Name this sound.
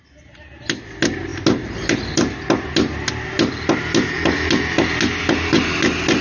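hammer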